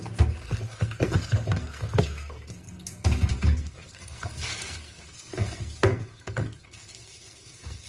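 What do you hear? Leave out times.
Kitchen tap running into a stainless-steel sink while guinea corn is rinsed in a plastic colander to wash out sand.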